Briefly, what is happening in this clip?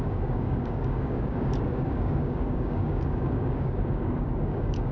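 Road and wind noise inside a Tesla Model 3's cabin at a steady cruise of about 60 mph: a continuous low tyre rumble with a hiss above it. A few faint ticks sound here and there.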